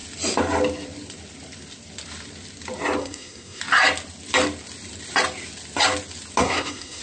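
Steel spoon stirring and scraping fried rice around a nonstick pan, about seven irregular scrapes, most of them in the second half, over a faint sizzle of the rice frying.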